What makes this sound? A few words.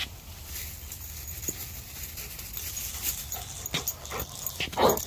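dog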